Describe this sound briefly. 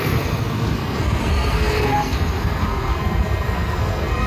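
A heavy truck driving along a road amid passing traffic, with wind rushing on the microphone and a steady low rumble.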